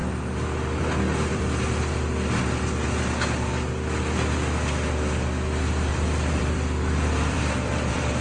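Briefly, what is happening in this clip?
Heavy diesel machinery running steadily: a Schäffer mini loader working close by over the drone of a 300 hp Bandit brush chipper's engine.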